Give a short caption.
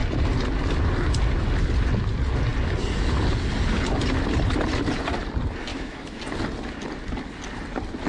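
Wind buffeting a chest-mounted action camera's microphone on a mountain bike at speed, with tyres on a dirt trail and the bike rattling and clattering over bumps.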